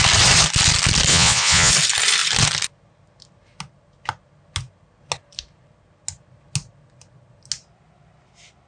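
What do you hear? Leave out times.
Thin plastic parts bags crinkling.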